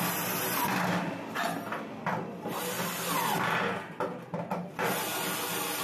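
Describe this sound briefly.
Cordless drill working at a steel door hinge plate, its motor running in several bursts that stop and restart.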